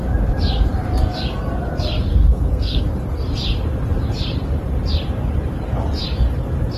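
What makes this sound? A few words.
bird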